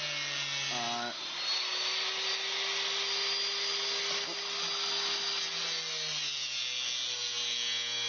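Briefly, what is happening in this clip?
Angle grinder cutting through a dirt bike's drive chain: a loud, continuous whine with a grinding hiss.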